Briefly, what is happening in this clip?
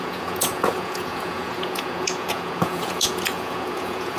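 Mouth sounds of eating an ice cream bar close to the microphone: several short smacks and clicks of the lips and tongue over a faint steady hum.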